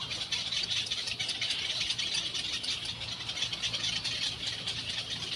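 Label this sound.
engine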